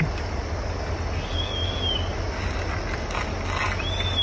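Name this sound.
outdoor ambience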